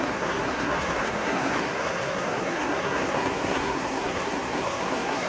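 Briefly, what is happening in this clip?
Heavy rain pouring down on a road and hissing steadily.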